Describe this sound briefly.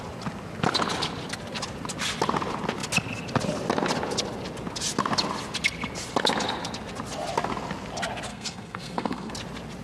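Tennis rally on a hard court: the ball is struck back and forth by rackets.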